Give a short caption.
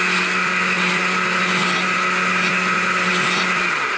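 Small chainsaw running at high revs as the nose of its bar cleans up the edges of a small wooden heart carving.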